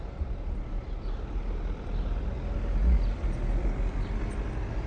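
City street traffic: a steady low rumble of vehicles, swelling as one passes about two and a half seconds in.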